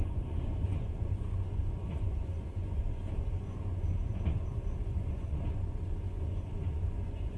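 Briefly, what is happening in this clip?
Passenger train running along the track, heard from inside the carriage: a steady low rumble from the wheels and running gear, with faint scattered clicks and rattles.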